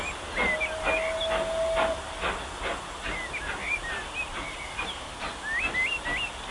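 Steam locomotive working a train some way off, its exhaust beats coming steadily about twice a second, with small birds singing over it.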